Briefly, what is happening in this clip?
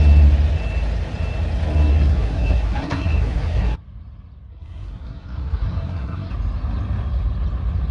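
Back-up alarm on heavy earthmoving equipment beeping steadily over a running diesel engine.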